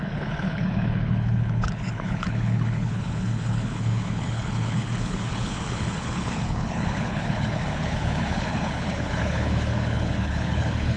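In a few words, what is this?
tractor engine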